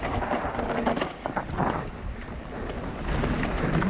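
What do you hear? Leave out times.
Mountain bike descending a dusty dirt trail at speed, heard from a camera on the bike: wind rushing over the microphone, tyres scrubbing on dirt, and the bike clattering over bumps in many short knocks.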